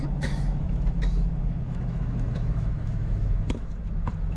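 Steady engine and road noise heard inside a moving car's cabin, a low hum under tyre noise, with a few short clicks scattered through it.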